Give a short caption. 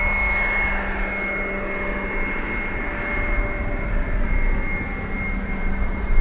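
Twin 50 mm electric ducted fans of a radio-controlled Boeing 737 model jet whining steadily in flight.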